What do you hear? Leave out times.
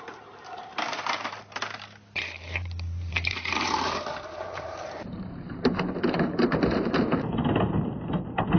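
Mini billiard balls clicking and clattering as they roll down a wavy wooden track and along a plastic pipe.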